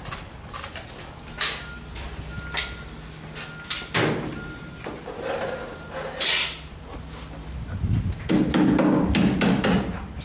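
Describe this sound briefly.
Construction-site sounds: scattered sharp knocks and clicks over a faint steady low hum.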